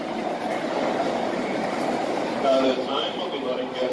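Crowd murmur and shuffling of riders climbing out of roller coaster cars at the station platform. A nearby voice speaks over it in the last second or so.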